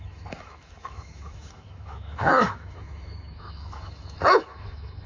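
A Doberman barking twice, two short loud barks about two seconds apart.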